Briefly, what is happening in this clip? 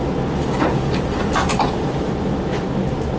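A few light clicks and taps of a screwdriver working the Phillips screws on a 1940s Speed Queen wringer's gear housing, over a steady low hum.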